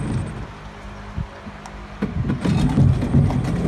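Mariner 8 HP (Yamaha-built) two-cylinder two-stroke outboard idling, then shut off about half a second in and running down. After a single knock, it is pull-started a little after two seconds and catches at once, settling back to a steady idle; a sign of an easy-starting motor in good tune.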